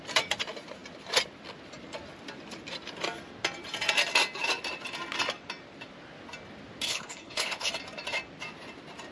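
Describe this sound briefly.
Small flat-pack metal camping wood stove being assembled by hand: its thin panels and grate clink, tap and scrape as they are slotted together, in a run of irregular sharp clicks, some in quick clusters.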